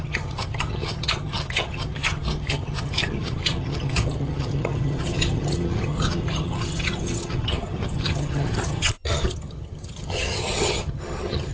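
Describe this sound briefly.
Close-miked eating sounds: fingers squelching rice into a wet chicken curry on a steel plate, along with chewing and lip smacks. The sounds come as a dense run of small wet clicks, broken by three very brief silences.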